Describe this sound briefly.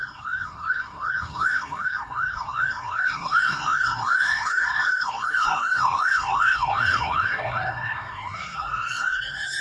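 Sirens of an approaching fire and rescue convoy.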